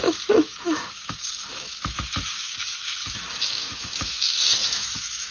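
Tiny beads pouring from a tall, skinny jar onto a card in a plastic tray: a faint, steady hiss of beads pattering and scattering, with a few light clicks about one and a half seconds in.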